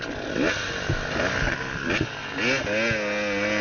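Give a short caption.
KTM 300 XC single-cylinder two-stroke dirt bike engine running hard at race pace.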